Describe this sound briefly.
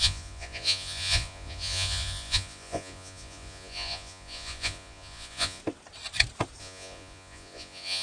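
Mora 122 carving knife slicing shavings off a basswood blank.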